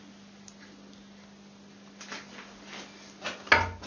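Handling noise from a welded steel sleeve fitted on a hickory axe handle: light clicks and scrapes of metal and wood as it is turned in the hands, ending in one sharper knock just before the end, over a faint steady hum.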